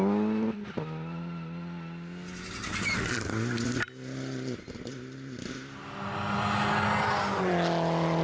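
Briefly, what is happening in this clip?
Rally car engines at full throttle, one car after another, the first an Opel Adam rally car. The engine note climbs and drops with each gearchange, holds one long high-revving note, and a few sharp cracks come in between.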